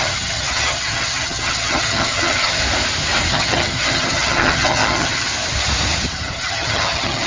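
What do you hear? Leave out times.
High-pressure washer spraying water onto a truck, a steady spray that runs without a break.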